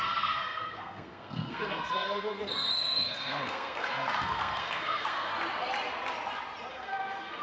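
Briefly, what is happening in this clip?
A basketball bouncing on a hardwood gym floor during play, amid players' and spectators' voices in a reverberant gymnasium.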